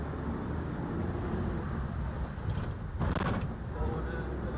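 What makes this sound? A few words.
vehicle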